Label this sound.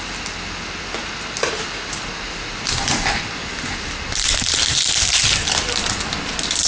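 card pack wrapper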